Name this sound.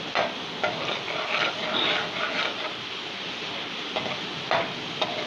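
frying garlic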